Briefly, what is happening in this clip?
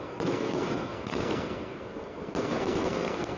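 Zena 'Brocade to Red Strobe' firework battery (cake) firing shot after shot, fast.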